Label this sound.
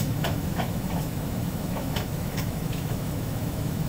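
screwdriver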